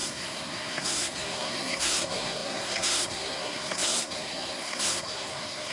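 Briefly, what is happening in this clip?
Automatic capsule filling machine running: a steady mechanical hum under short hisses that repeat at an even rhythm.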